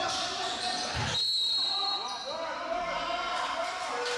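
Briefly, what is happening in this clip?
A basketball bouncing on a gym court amid players' and onlookers' indistinct shouting and chatter, echoing in a large hall.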